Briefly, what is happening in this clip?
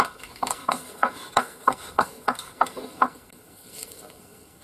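Makita cordless impact driver driving screws into wooden panels, run in short repeated bursts.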